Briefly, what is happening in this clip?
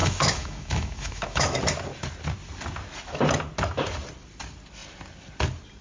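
Gloved hands pressing skewered beef into a plate of ground suya spice: scattered light taps and knocks with soft rustling.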